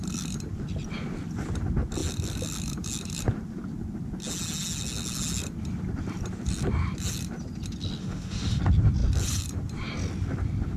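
Fishing reel whirring and clicking in short bursts, about five times, as a large fish on the line works against it. A steady low rumble runs underneath.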